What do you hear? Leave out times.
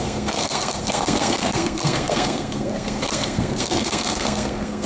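Brown-eared bulbul pecking into an apple.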